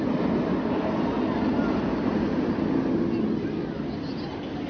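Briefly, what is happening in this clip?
Wooden roller coaster train (Cedar Point's Blue Streak) running down its drop and along the wooden track, a loud, steady noise of its wheels on the wooden structure, with voices over it.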